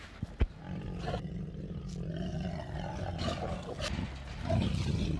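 Siberian tigers growling low and continuously while they crowd in to feed, with a single sharp knock about half a second in.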